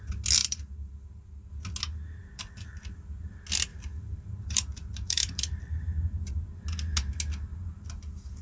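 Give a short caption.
Small hand screwdriver driving tiny 4 mm screws through a circuit board into a plastic case: scattered sharp clicks and light scraping as the bit turns in the screw heads.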